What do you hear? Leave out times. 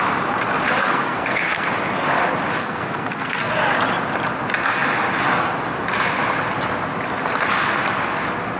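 Ice hockey practice on the rink: skate blades scraping and hissing on the ice in repeated bursts, with sharp clacks of sticks striking pucks over a steady background noise.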